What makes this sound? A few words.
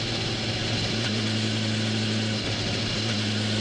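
motorcycle engine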